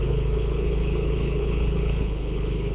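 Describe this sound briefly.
Small motor scooter's engine running steadily at low speed while being ridden, with a steady low rumble.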